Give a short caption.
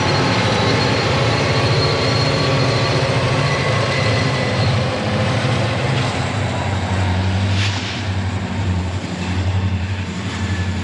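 BNSF freight train rolling past with a diesel locomotive's engine running, a steady low drone over wheel and car noise.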